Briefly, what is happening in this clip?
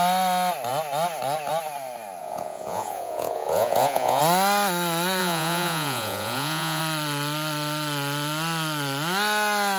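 Stihl chainsaw cutting through a standing pine trunk to fell it.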